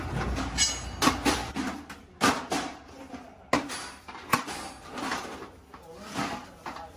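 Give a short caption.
Galvanized steel buckets knocking and clanking as they are handled and rubbed inside with a rag, in a string of sharp irregular metallic knocks.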